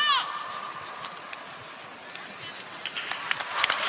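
A basketball dribbled on a hardwood court, with a few sneaker squeaks, over arena crowd noise that swells near the end.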